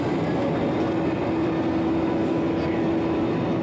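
Airbus A319 jet engines and airflow heard inside the cabin at a window seat: a dense, steady noise, with a steady engine tone that comes in about a second in and holds.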